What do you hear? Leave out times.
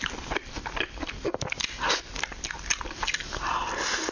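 Close-miked chewing of a layered matcha cream pastry: a dense, continuous run of mouth clicks and smacks.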